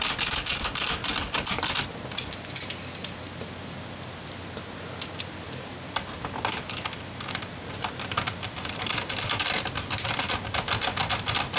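Small Phillips screwdriver driving home the two mounting screws of a laptop's 2.5-inch drive: quick, light metal clicks of the driver tip turning in the screws. The clicking comes in two spells, with a quiet gap of a few seconds in the middle.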